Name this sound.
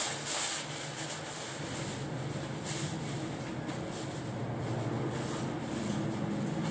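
aluminium foil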